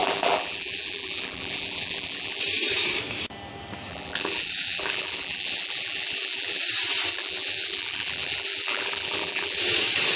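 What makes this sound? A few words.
robot motor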